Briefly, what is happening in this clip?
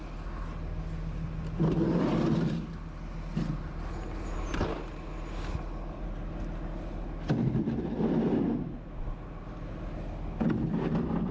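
Steady low hum of an idling vehicle engine.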